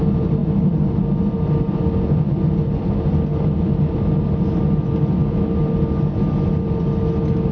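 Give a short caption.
Airbus A320 cabin noise.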